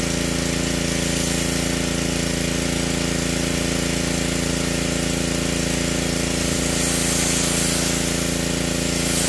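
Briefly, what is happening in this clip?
Pressure washer running steadily with a constant motor hum, its water jet hissing as it sprays over the car's windshield and hood.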